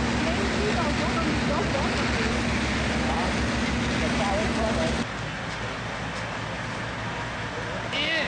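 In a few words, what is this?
siren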